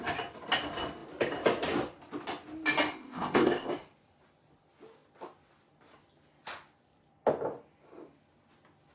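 Dishes and cutlery being handled: a dense clatter of knocks and clinks for about four seconds, then a few separate knocks.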